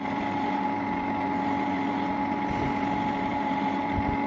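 Metal lathe running with its chuck spinning: a steady machine hum with a constant whine, setting in suddenly at the start.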